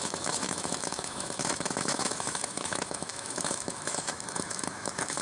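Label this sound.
firework fountain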